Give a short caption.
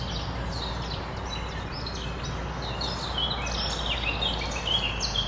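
Small birds chirping and twittering in many short high calls over a steady low background rumble.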